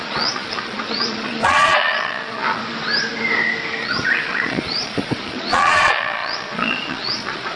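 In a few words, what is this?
muntjac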